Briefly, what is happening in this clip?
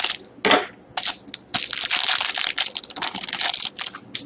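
Foil wrapper of a Panini Titanium hockey card pack crinkling and being torn open.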